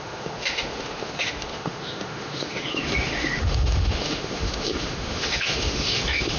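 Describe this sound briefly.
White-backed vultures calling as they feed together at a carcass.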